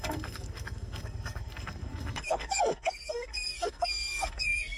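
A dog laps water from a metal bowl in quick clicks, then, about halfway through, a dog whines in a run of high-pitched whimpers that slide up and down in pitch.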